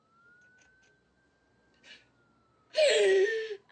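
A woman sobbing alone: a quiet breath about two seconds in, then a loud wailing sob near the end. Under it a faint high held tone rises a little and then slowly falls.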